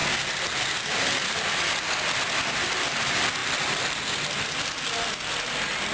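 Model freight train's wheels rolling along the track: a steady rolling hiss.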